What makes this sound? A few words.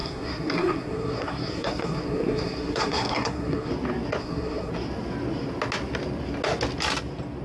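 electric screwdriver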